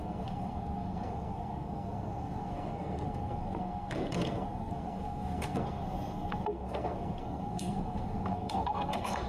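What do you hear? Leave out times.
Tool change on a G0704 CNC mill.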